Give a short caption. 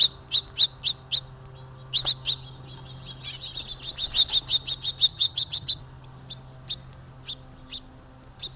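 Small feeder birds, house finches among them, chirping in fast bursts of quick high chirps.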